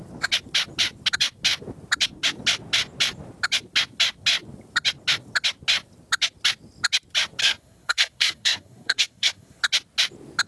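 Red-legged partridges calling: a long run of sharp, repeated notes, several a second, with a short break about halfway. Low wind buffeting on the microphone runs underneath.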